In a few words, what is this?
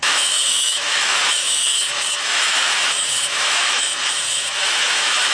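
angle grinder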